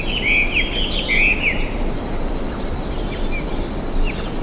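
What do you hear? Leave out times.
Several forest birds of Kauai's Alakai Swamp singing over a steady rush of wind in the trees.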